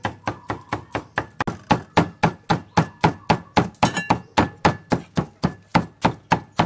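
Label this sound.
cleaver chopping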